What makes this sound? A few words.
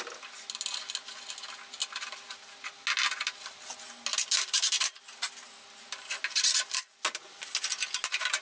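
cordless drill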